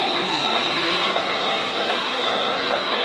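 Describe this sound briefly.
A steady hum with several high whining tones held under a faint hiss.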